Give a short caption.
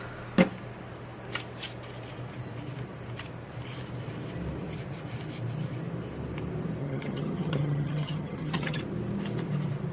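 Stiff folded paper being handled and pressed together by hand.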